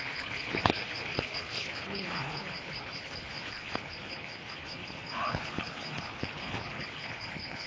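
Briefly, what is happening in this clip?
A cricket chirping steadily, a high, fast, even pulsing trill.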